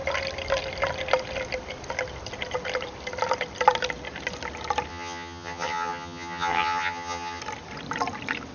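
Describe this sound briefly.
Cowboy coffee poured from a stainless steel pot into an enamel mug: a faint trickle and dripping of liquid, with a thin tone that slowly falls in pitch.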